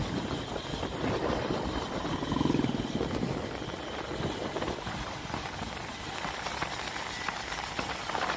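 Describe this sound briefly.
Honda Activa scooter ridden at speed: steady wind rush on the microphone over the engine and tyre noise, with a motorcycle running close by.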